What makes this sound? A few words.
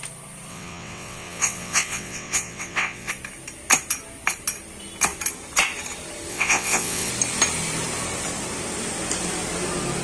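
circlip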